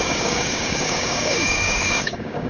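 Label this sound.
heat gun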